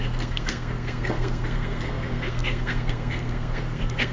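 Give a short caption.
Welsh Terrier panting as she rolls and wriggles on her back on a carpet, with scratchy scuffs and rustles from her damp coat rubbing the rug. A steady low hum runs underneath.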